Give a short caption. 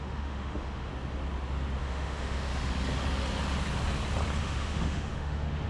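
City street traffic noise with a steady low rumble. A vehicle passes close.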